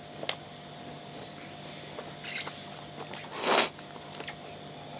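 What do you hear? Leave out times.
Crickets chirping steadily in a night-time ambience, with a few soft footsteps and clicks.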